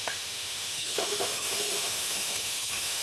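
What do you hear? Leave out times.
Diced carrots and onions sizzling in oil in a cast iron pot as they are stirred with a wooden spoon.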